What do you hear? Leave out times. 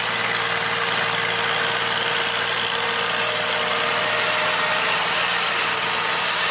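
Compact tractor running steadily under load while driving a Farm Maxx FDM-135 two-drum hay mower through standing hay, an even engine hum under a broad steady hiss.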